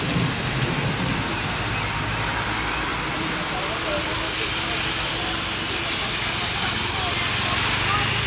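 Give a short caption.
Heavy rain falling steadily, a constant hiss, mixed with traffic on the wet road: tyres swishing and an engine humming as vehicles pass.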